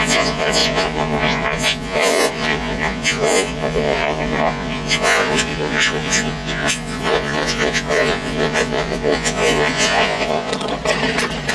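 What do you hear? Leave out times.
Close-miked slurping of glass noodles (sweet-potato vermicelli) and wet chewing of braised pork, a continuous string of irregular sucking and smacking sounds with a few louder slurps now and then.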